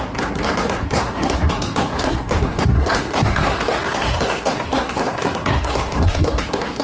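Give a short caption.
Audience applauding, many people clapping their hands, with a couple of dull thumps.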